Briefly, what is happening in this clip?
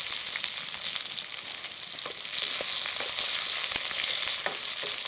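Chopped onions, carrots and green chillies frying in hot oil in a kadai.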